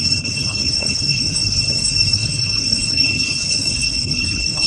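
Steady, high-pitched insect drone, typical of cicadas, holding an unchanging shrill tone with a higher overtone, over a low rumble.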